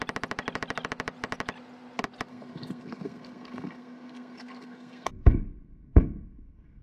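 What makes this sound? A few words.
hammer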